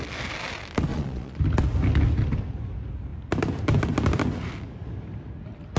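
Aerial fireworks shells bursting: sharp booms, each trailed by a low rumble, with a quick string of cracking reports about three and a half seconds in.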